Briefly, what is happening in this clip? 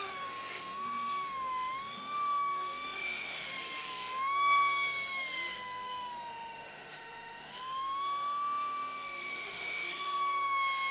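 Electric motor of a radio-controlled Eurofighter model jet whining at a high pitch that wavers up and down with the throttle.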